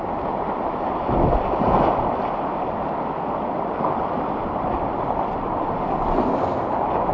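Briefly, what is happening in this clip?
Rushing whitewater of a river rapid close around a kayak: a steady, dense wash of churning water with a few low thumps.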